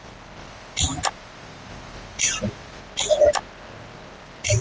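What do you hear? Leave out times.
Computer mouse buttons clicking.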